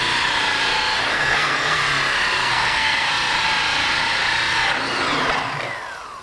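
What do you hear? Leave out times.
Electric drill driving a hole saw through a wooden board, in two long runs with a short stop between, the motor pitch falling as each run winds down.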